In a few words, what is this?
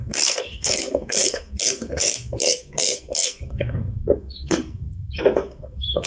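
screwdriver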